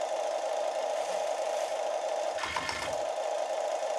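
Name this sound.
RC excavator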